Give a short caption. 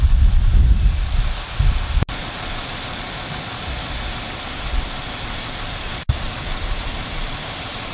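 Fire engine running as it creeps forward.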